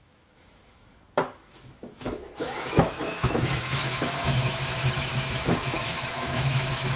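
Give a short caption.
Power drill running a long bit down through a sink cabinet base and subfloor, a steady motor whine.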